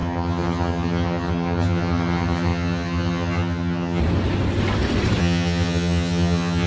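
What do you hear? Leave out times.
City street traffic noise.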